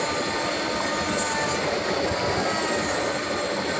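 Handheld electric wood router running steadily at high speed with a high motor whine, its bit cutting a carved design into a wooden board.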